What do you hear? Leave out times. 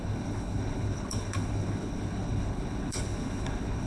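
Wire cutters snipping a thin hookup wire at a break glass unit: a handful of short sharp clicks.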